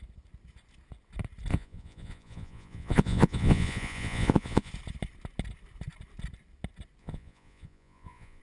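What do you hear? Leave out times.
Surly Pugsley fat bike ridden over a bumpy dirt trail: constant irregular knocking and rattling from the jolts over a low rumble.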